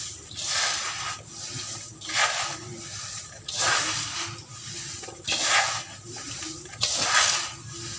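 Hands crumbling and squeezing damp sand-cement mix, a gritty rustling crunch in repeated strokes, a louder one about every second and a half.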